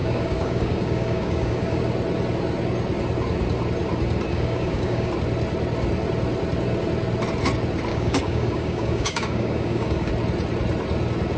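Farmall tractor engine idling steadily, with a few sharp clicks about seven and nine seconds in.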